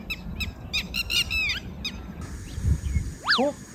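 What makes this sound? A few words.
bird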